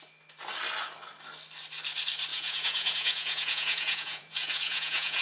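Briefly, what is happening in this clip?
Hand-sanding the rusty steel shank of a shipwright's caulking iron with 150-grit abrasive paper to take off rust. A few light handling knocks come first.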